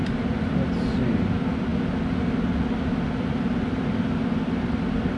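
Steady low mechanical hum that holds an even level throughout.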